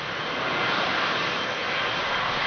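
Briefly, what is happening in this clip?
Jet airliner engines at takeoff power as a China Eastern Airbus narrowbody accelerates along the runway.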